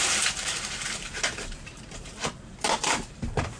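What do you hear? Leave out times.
Trading card pack wrappers being torn open and crinkled while cards and the box are handled, with scattered clicks and knocks.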